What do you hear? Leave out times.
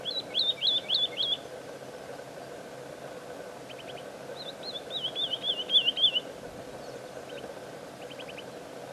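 Woodlark singing.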